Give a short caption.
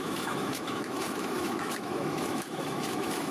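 Steady engine-like background hum, with frequent sharp crackles and rustles of newspaper being folded around a sandwich.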